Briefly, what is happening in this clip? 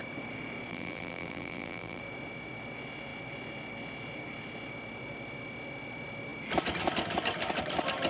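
Automated orchestrion between tunes.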